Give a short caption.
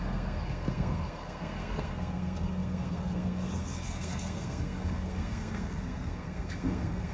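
A heavy vehicle engine running steadily, with a few sharp knocks.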